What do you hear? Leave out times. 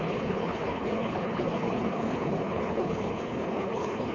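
Metro train running at speed, its wheels rumbling on the rails.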